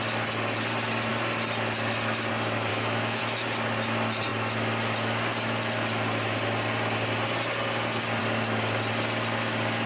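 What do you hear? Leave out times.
John Deere 8100 tractor's six-cylinder diesel engine running steadily under load while pulling a disk ripper, heard from inside the cab.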